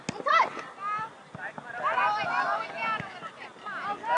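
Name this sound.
voices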